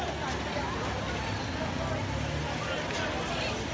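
A vehicle's engine running close by, its low rumble growing louder for a second or so in the middle, under the chatter of a crowd.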